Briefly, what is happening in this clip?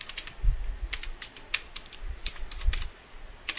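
Computer keyboard keys clicking in an irregular run of keystrokes as a web address is typed.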